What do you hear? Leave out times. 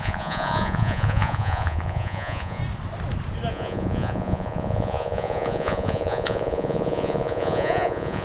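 Indistinct voices of players and spectators talking and calling out at a softball field.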